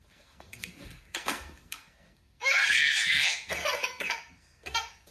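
A toddler laughing loudly for about two seconds, starting about two and a half seconds in. Before it there are a few light knocks.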